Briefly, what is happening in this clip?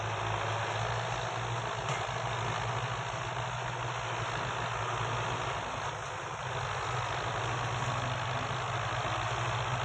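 Four-cylinder diesel engines of Belarus 510 tractors running steadily as they pull a heavily loaded sugarcane trolley.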